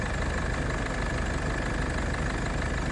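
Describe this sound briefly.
Mercedes common-rail diesel engine idling steadily, a replacement injector just fitted in number one cylinder. A Ford Transit's engine runs alongside and masks how the Mercedes is running.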